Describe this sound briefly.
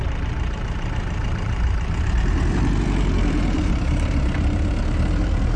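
Diesel engine of a Mahindra Thar 4x4 running under load as the jeep spins its wheels in soft dune sand, trying to drive out with its tyres aired down for grip.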